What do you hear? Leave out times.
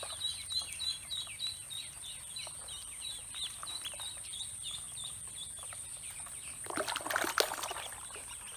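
Ducklings peeping in long runs of rapid, high chirps over a steady high whine. A few brief louder sounds come in between.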